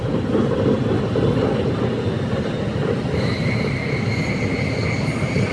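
Tsukuba Express train running at speed, heard inside the front car: a steady rumble of wheels on rail, played back at double speed. A steady high whine joins the rumble a little over halfway through.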